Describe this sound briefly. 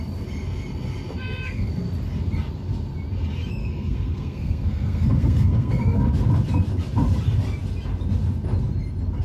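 Tram running along street track, heard from inside the car: a steady low rumble of wheels on the rails.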